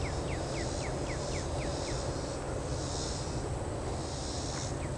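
Rural outdoor ambience: a bird gives a quick run of short falling chirps, about four a second, for the first two seconds and again near the end, over insects buzzing in swells and a steady low rumble.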